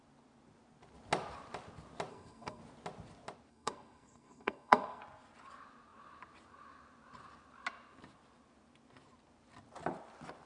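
Sharp plastic clicks and knocks of a tank level gauge being handled and set down on a plastic rainwater tank lid, a quick run of them in the first few seconds with the loudest knock about five seconds in, then a few scattered taps.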